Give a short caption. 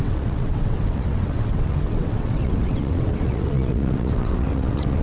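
Wind rumbling on a bare action-camera microphone.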